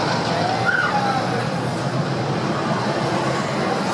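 Steady rushing background noise with faint, distant voices, heard from a gondola of a moving Ferris wheel, with a short higher sound about a second in.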